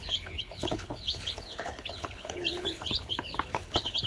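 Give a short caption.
A brood of baby chicks peeping without pause, many short high peeps overlapping, with sharp taps of beaks pecking feed off a plastic basin.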